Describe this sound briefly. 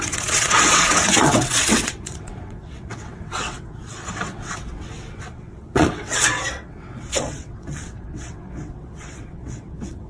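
A paper padded mailer being torn open and handled.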